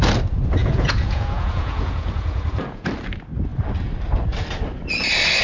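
Footsteps crunching on packed snow over a steady low rumble. About four and a half seconds in comes a loud hissing scrape lasting just over a second, as a foot goes up onto the trailer deck.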